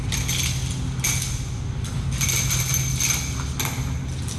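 Metal chain clinking and jingling as it is handled at the waist, in several short bursts, over a steady low hum.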